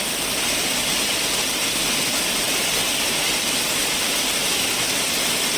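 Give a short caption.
Fountain water falling and splashing in a steady, unbroken rush.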